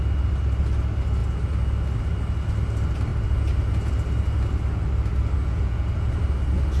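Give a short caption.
Cabin noise inside a 2016 MCI D4500CT coach running at highway speed on its Cummins Westport ISX12-G natural-gas engine: a steady low rumble of engine and road. Late on there is a single short knock, after which a steady hum joins the rumble.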